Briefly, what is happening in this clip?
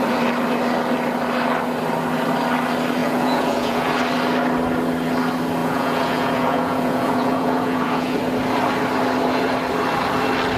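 Police helicopter circling overhead, its engine and rotor giving a steady drone that carries on without a break.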